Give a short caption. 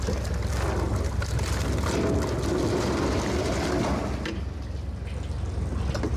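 Water gushing and splashing as live crucian carp are released from a fish-transport tank into the pond.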